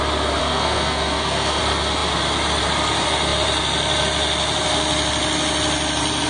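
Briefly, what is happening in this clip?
Allis-Chalmers 2900 six-cylinder diesel engine of an Allis-Chalmers 190XT tractor running steadily at idle.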